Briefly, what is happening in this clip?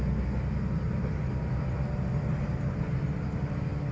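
Steady low rumble of a running vehicle engine, with a few faint steady hum tones above it.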